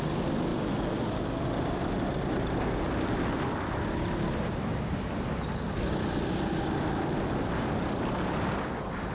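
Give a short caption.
Go-kart's small engine running hard, heard on board, its revs rising and falling as the kart drives through corners.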